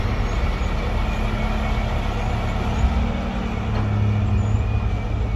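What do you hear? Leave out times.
Arriva Alstom Coradia LINT diesel multiple unit moving through the station.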